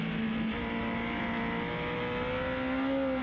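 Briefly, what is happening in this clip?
Honda CBR1000RR-R Fireblade inline-four engine at racing speed, heard from onboard the bike. The engine note rises and falls as it accelerates and slows, with several sudden drops in pitch at gear changes.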